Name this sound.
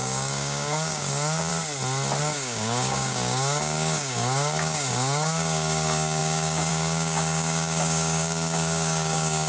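chainsaw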